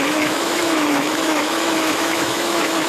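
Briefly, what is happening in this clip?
Vitamix A3500 blender with an Aer Disc container running, churning strawberries, mint, lime slices and ice.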